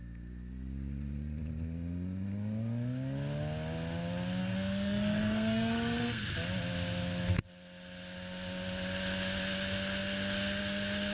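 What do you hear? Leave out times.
Suzuki GSX-R 600's inline-four engine, recorded from on the bike.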